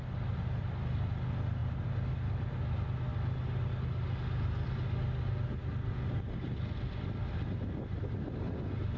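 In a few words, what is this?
diesel locomotive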